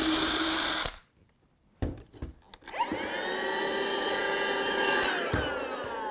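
A cordless drill runs as it bores a hole through the layout's baseboard, then stops about half a second in. After a few knocks, a small handheld vacuum starts with a rising whine about two and a half seconds in, runs steadily while sucking up the drilling debris, and winds down with a falling whine after it is switched off.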